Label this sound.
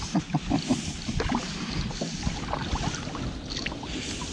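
kayak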